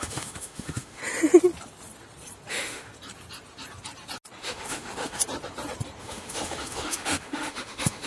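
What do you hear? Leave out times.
A dog panting hard close by, in quick, irregular breaths.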